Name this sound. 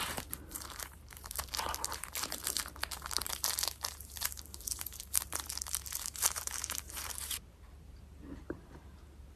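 rustling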